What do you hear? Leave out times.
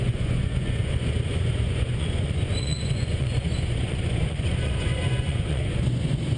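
Motorbike riding in city scooter traffic: a steady low rumble of engine and wind on an action camera's microphone, with a couple of brief high-pitched chirps.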